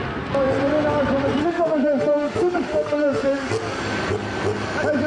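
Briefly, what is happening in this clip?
International Harvester pulling tractor's engine running flat out under load as it drags a weight-transfer sled, a steady loud drone.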